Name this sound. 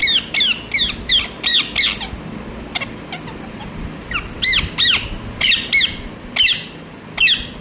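parakeet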